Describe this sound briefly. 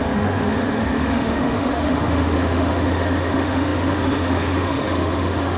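Steady mechanical running noise: a constant drone with a low hum underneath that holds level without changing.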